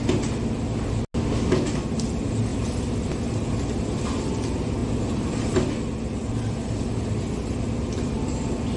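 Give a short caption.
Heavy-duty 45" x 65" platen die cutting and creasing machine with air clutch and brake running steadily.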